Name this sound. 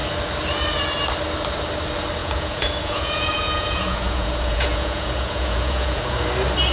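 dog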